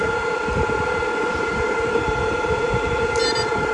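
16-FET electric fishing pulse machine switched on and running, a steady high-pitched whine over a lower buzz from its pulse circuit. A brief high chirp sounds about three and a half seconds in.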